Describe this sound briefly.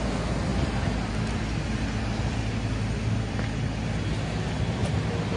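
Steady low engine rumble of road traffic or a running machine, with an even hum and no distinct events.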